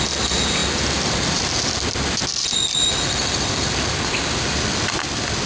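High, thin chirping calls about a second long, one at the start and another about two seconds in, which the uploader takes for the chirping of the baby frogs. A short knock sounds about four and a half seconds in.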